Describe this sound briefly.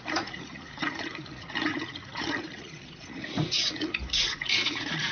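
Water draining down a freshly unclogged kitchen sink drain with an irregular gurgle, a sign the line is flowing again.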